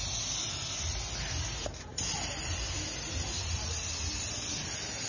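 Gravity-feed compressed-air spray gun spraying paint onto a tractor wheel rim: a steady hiss of air and atomised paint. It breaks off briefly about one and a half seconds in, then resumes.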